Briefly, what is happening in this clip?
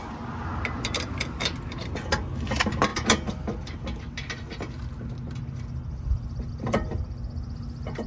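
Scattered clinks, taps and knocks of metal brake parts and tools being handled as a brake caliper is fitted into place on its bracket.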